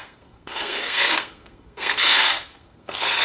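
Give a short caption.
A freshly sharpened carbon-steel knife slicing through a sheet of paper to test the edge.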